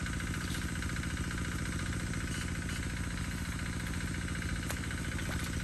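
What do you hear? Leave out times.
Small engine of a water pump running steadily, a constant low drone with an even throb, with a few faint ticks over it.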